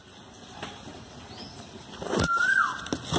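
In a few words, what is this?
koel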